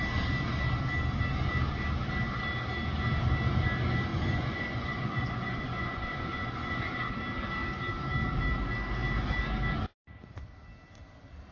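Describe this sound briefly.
A Metra commuter train at the platform runs with a steady low rumble and a thin high whine.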